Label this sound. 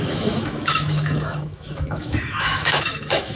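cutlery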